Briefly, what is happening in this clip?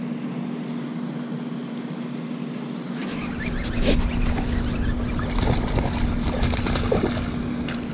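A hooked largemouth bass splashing and thrashing at the water's surface near the bank as it is reeled in.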